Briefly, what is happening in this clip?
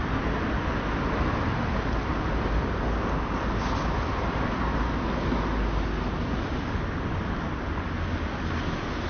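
Street traffic.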